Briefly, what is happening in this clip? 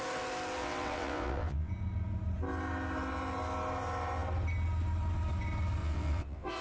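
Freight diesel locomotive air horns sounding in a string of edited-together clips. Long multi-note chord blasts come first.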